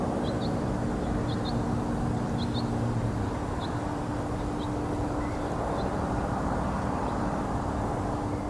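Outdoor ambience: a steady low hum with a few short, high bird chirps, several in pairs, coming about once a second and thinning out in the second half.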